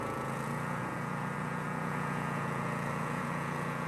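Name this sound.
lawn mower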